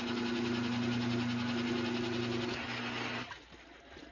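Hamilton Beach electric can opener's motor running as it cuts around a can, a steady hum that stops about three and a half seconds in. A short click near the end.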